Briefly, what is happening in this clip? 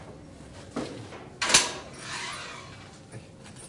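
Knocks and metallic clanks from a stainless-steel animal cage, about five of them.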